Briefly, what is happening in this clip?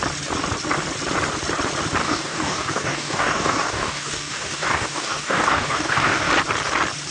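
Motorboat under way.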